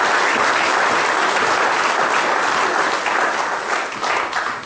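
Audience applauding, steady at first and dying away toward the end, with a few last scattered claps.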